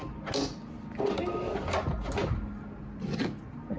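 Hands handling cotton rope and fabric: irregular clicks, knocks and rustles at uneven intervals, the sharpest click about half a second in.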